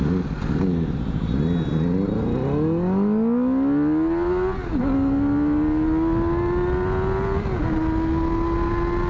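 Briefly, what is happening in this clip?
Benelli motorcycle engine under hard acceleration, heard from on board.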